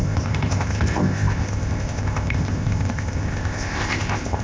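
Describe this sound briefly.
Mute swan feeding with its bill in shallow water: small splashes, drips and clicks as it dabbles for grain, over a steady low rumble.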